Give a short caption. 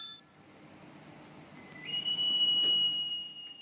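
Railway staff's hand whistles blown as train departure signals: three long shrill blasts.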